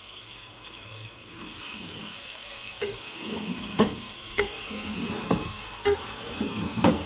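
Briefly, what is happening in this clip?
Chicken and onions sizzling in a hot aluminium pot as chopped tomatoes go in, a steady frying hiss.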